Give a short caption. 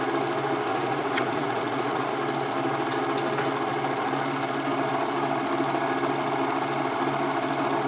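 Film projector running: a steady mechanical whirr from its motor and film mechanism, holding one even level throughout.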